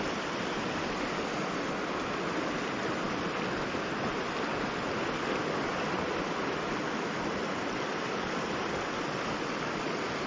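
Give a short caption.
Shallow rocky river running over rapids: a steady rush of water.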